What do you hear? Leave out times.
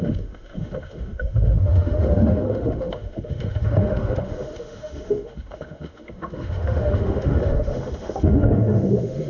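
Scuba diver's exhaled bubbles from the regulator, heard underwater.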